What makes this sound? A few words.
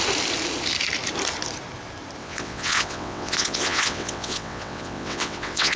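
frying steak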